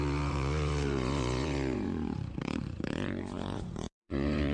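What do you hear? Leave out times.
Sport quad's single-cylinder engine being ridden hard, revs repeatedly climbing and dropping back as the throttle is worked.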